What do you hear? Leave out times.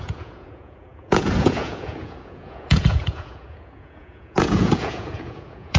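A 500-gram consumer firework cake, the '76 Pro Line 12-shot Green Dahlia, firing its shots one after another.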